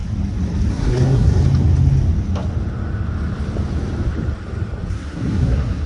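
Wind buffeting the microphone over a low engine rumble, with a single sharp click about two and a half seconds in and a faint steady whine after it.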